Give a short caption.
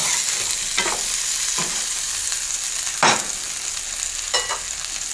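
Shrimp sizzling as they stir-fry with garlic and chili in a frying pan, with a few strokes of a slotted spatula against the pan as they are tossed.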